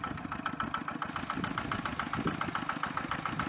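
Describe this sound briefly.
Kubota RT140 single-cylinder diesel on a two-wheel walking tractor, running steadily under load as it pulls a plow through paddy mud.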